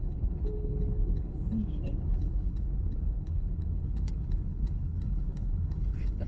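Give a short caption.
Car driving on an ordinary road, heard from inside the cabin: a steady low rumble of engine and tyre noise, with faint talk from the occupants now and then.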